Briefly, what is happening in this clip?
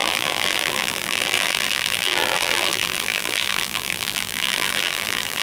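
Electrical wire and hand tools being worked at a breaker panel: a run of small clicks, scrapes and rustles.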